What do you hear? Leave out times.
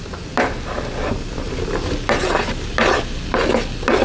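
Diced onion sizzling in hot olive oil in a pot, while a spatula scrapes the last pieces off a wooden cutting board.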